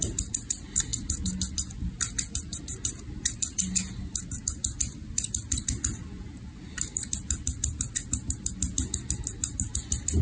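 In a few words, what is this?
marker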